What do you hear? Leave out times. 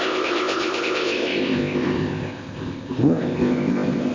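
1998 BMW E39 540i's 4.4-litre V8 revved through a Remus aftermarket exhaust.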